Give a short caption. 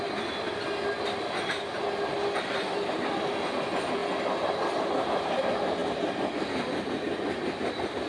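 Norfolk Southern manifest freight train's tank cars rolling past: a steady rumble and rattle of steel wheels on the rails, with clickety-clack over the rail joints.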